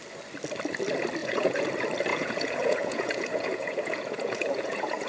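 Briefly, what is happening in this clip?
Scuba diver breathing through a regulator underwater.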